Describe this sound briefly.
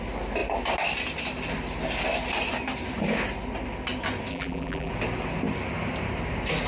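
Metal clinks and knocks, scattered and uneven, from metal parts and tools in an exhaust-fabrication workshop, over a steady hum with a faint steady tone.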